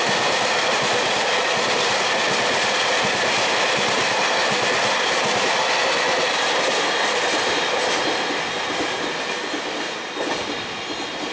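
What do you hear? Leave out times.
A train of empty Taki 1000 oil tank wagons rolling past, wheels clattering over the rail joints with a steady high-pitched squeal on the curve.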